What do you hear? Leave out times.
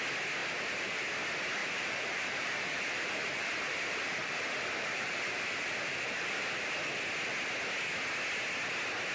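A heavy hailstorm: dense hail, mixed with rain, pelting down on foliage and ground in a steady, unbroken hiss.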